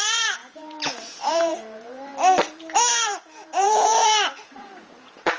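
A five-month-old baby laughing in high-pitched, squealing bursts, four times, with babbling between them.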